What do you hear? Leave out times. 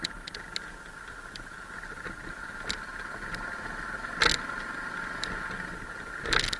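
Yamaha 660 single-cylinder dual-sport motorcycle engine running steadily at low speed on a rough dirt track.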